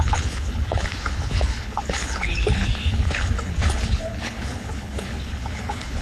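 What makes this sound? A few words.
footsteps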